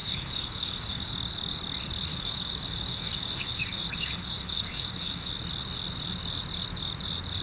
early morning, Next to the river, Insects sounds, Chicken sounds
Puli Township, 水上巷, 8 June 2016